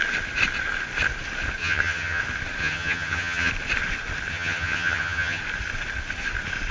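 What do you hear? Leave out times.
Fat-tyre mountain bike rolling over a packed-snow trail: steady tyre and bike noise with a low rumble, a constant high hum, and scattered light knocks and rattles, with some wind on the microphone.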